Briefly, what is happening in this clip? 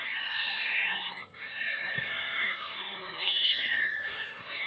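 Several young cats meowing at once, their calls overlapping with hardly a break: begging for food from the person above them.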